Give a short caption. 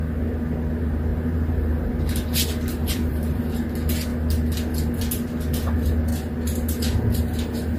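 A fine paintbrush lightly ticking and scratching on glossy photo paper in short, scattered strokes over a steady low hum.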